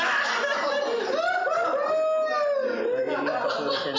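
Men laughing and chuckling with some vocalising, including a drawn-out voice that rises and falls in pitch in the middle.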